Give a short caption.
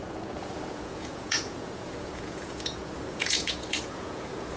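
Mesh squishy stress ball squeezed in the hand, its gel-filled rubber skin bulging through the net with short, sharp squishes.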